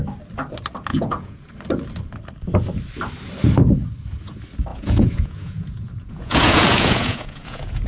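A crab pot full of mud crabs being handled: irregular knocks, thumps and clatter, with a rushing hiss lasting about a second around six and a half seconds in.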